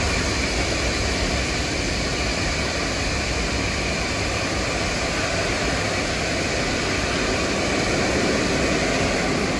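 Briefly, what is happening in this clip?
Antonov An-124-100's four Progress D-18T turbofan engines running at taxi power as the freighter taxis and turns.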